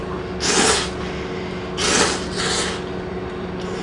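Someone eating hot ramen noodles: three short, breathy slurps in quick succession, over a steady low hum.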